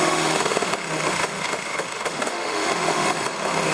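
Two-stroke motocross bike engine idling with the bike standing still, a steady low note under a dense, rough crackling rattle.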